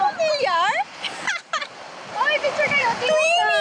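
High voices laughing and calling out in sliding, squealing tones, with small waves washing on the shore in the quieter gap between them.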